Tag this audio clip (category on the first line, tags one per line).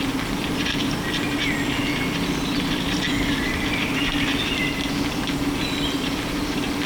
Soundscapes > Nature
artistic-intervention
data-to-sound
Dendrophone
modified-soundscape
natural-soundscape
phenological-recording
raspberry-pi
soundscape